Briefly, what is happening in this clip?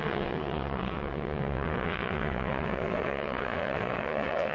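Military fighter jets flying overhead just after takeoff.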